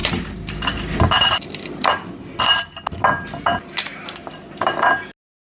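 A block of dry instant ramen noodles is broken up by hand over a ceramic bowl, and a metal spoon works in the bowl: a run of sharp clicks and clinks of pieces and spoon against the bowl. The sound cuts off suddenly near the end.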